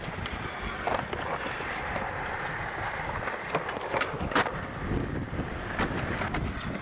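Skateboard wheels rolling on concrete, with two sharp clacks of the board about half a second apart a little past three and a half seconds in, and a weaker clack about half a second in.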